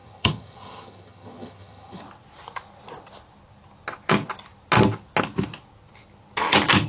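Cordless drill driving screws into a TV's metal back panel in short bursts, with clicks and knocks between them. The bursts come thicker and louder from about halfway through, and the longest, loudest one comes near the end.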